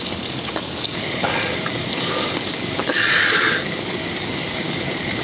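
Heavy rain pattering on a tent, with glazed chicken-heart yakitori sizzling on a small grill. A brief louder hiss comes about three seconds in and again near the end.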